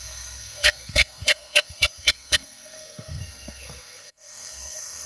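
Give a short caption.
House gecko (cicak) calling.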